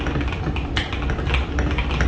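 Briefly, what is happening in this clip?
Continuous fast typing on an NK65 mechanical keyboard with lubed and filmed Gateron Black Ink linear switches, PBT keycaps, a burger mount mod and foam inside. It gives a dense, unbroken stream of deep, thocky key strikes.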